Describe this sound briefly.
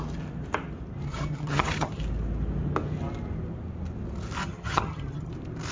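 Kitchen knife cutting cabbage into wedges on a wooden chopping board: a dozen or so irregular crisp cuts, the blade knocking on the board.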